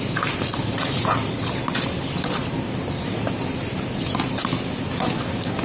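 Scattered short taps and knocks, irregularly spaced: tennis balls bouncing on a hard court and being struck with a racket, mixed with shoe scuffs.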